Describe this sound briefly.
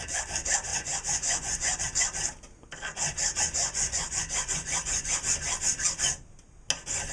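Hand file rasping across a small piece of brass held in a vise, in quick, even, repeated strokes.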